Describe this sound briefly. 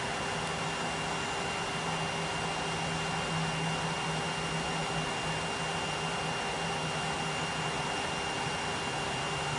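Numatic Henry vacuum cleaner running steadily, its motor giving a constant rushing whine with a high tone.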